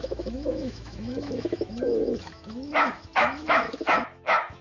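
Rock pigeon cooing: a series of low coos, each rising and falling. Five short, loud, sharp sounds about half a second apart come in the second half.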